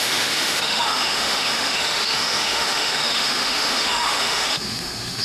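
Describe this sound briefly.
A few short chicken clucks over a steady high-pitched buzz.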